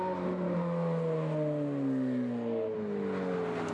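Loud supercar engine driving past, its note falling steadily in pitch over about four seconds.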